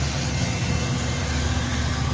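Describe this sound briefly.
Diesel-hauled bilevel commuter train moving away along the track.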